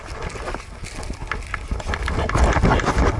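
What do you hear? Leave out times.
Siberian husky panting as it trots through grass, heard from a camera strapped to its head, with its footfalls, knocks of the camera mount and wind rumbling on the microphone.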